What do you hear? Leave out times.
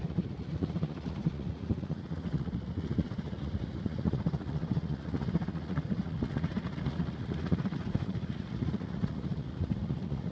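Helicopter running close by.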